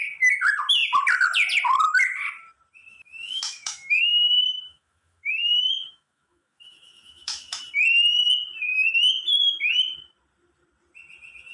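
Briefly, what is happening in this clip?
White-rumped shama singing.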